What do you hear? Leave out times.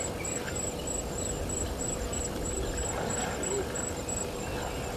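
Bush ambience at a waterhole.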